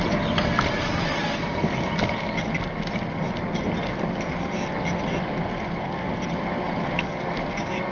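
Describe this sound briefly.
Bicycle riding noise.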